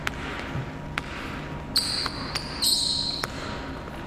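Basketball dribbled on a hardwood gym court: a string of irregularly spaced bounces, with two short high-pitched sneaker squeaks about two and three seconds in.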